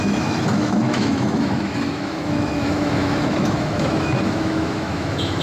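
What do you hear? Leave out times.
Excavator loading soil and broken concrete into a dump truck: the engine and hydraulics work steadily, and rubble clatters down into the steel truck bed several times.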